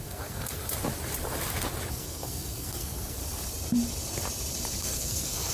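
Footsteps and rustling of leaves and brush as someone pushes through thick vegetation, with scattered soft clicks and a single sharper thump about four seconds in.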